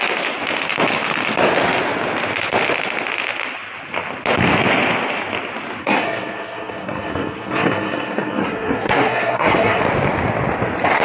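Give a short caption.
Fireworks going off.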